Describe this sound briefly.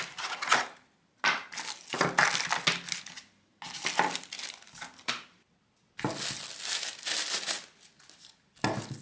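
Clear plastic packaging bags crinkling and rustling in irregular bursts, with short pauses, as hands handle and unwrap accessories.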